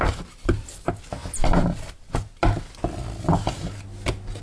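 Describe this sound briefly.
Ridged plastic rolling pin rolling out balls of bran bread dough on a wooden board: irregular knocks and rubbing as the pin is set down and pushed back and forth over the dough. A faint steady low hum runs underneath.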